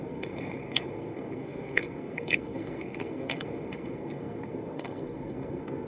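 Close-up chewing of a soft, frosted graham cracker cookie topped with raspberry jam, with a few sharp wet lip smacks and mouth clicks, the loudest about a second, two seconds and two and a half seconds in, over a steady low hum.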